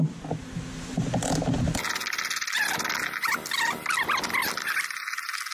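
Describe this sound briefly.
Socket wrench turning out the grab-handle bolts in a Toyota Tacoma cab.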